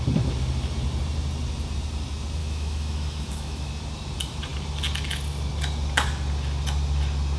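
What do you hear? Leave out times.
Small steel screws and washers clinking and clicking as they are handled and started by hand into a metal grinder carriage.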